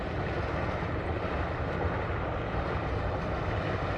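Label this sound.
gulls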